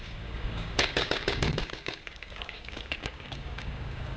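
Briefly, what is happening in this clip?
Paintball markers firing.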